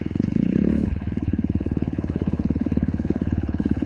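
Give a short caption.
Suzuki dirt bike's engine running while ridden, its revs rising and falling with the throttle.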